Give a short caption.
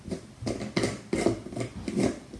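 Scattered light clicks and taps of a spoon and small containers being handled on a table.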